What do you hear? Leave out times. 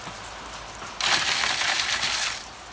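Potting soil being scooped with a metal hand scoop and poured into a plastic plug tray.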